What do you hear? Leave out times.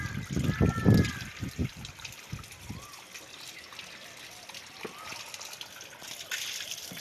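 Water running from a PVC tap and splashing onto concrete as filter parts are rinsed under it.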